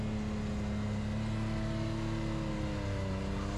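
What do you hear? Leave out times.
Off-road vehicle engine running under changing throttle.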